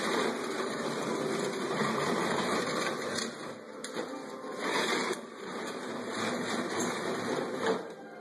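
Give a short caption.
Plastic toy doll cradle being pushed across the floor, its rockers scraping and rattling in uneven stretches.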